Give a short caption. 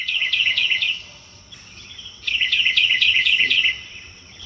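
Bird chirping.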